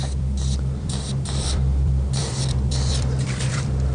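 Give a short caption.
Hands working at a garage door roller and hinge.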